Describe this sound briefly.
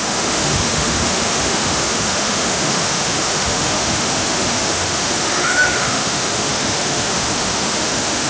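Steady rush of a tall waterfall, with a few short bird calls over it that rise and fall in pitch.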